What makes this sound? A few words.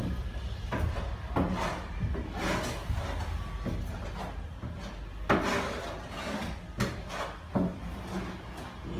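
trowel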